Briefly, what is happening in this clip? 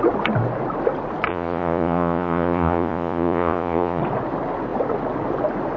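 Otters vocalizing.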